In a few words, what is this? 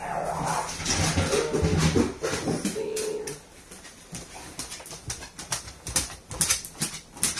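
scissors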